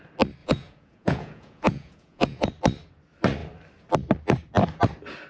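A sword tapped repeatedly against the camera in a mock knighting: a string of around fifteen sharp, uneven knocks.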